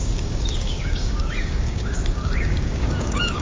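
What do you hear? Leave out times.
A flock of gulls calling.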